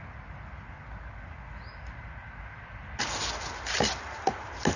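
A length of wooden log knocked against a snow-covered fallen trunk: four sharp wooden knocks in the last second and a half, over a rushing hiss.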